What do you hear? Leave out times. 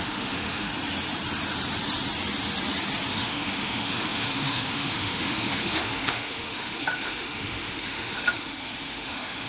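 Paste labelling machine running with its can conveyor: a steady mechanical hiss.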